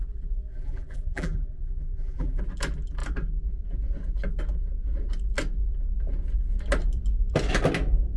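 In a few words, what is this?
metal clinking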